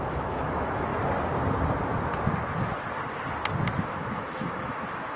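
Outdoor wind noise on the microphone with low rustling, and a couple of faint clicks about three and a half seconds in.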